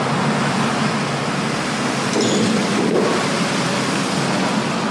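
Steady road traffic noise, with a louder vehicle passing about halfway through. It cuts off suddenly near the end.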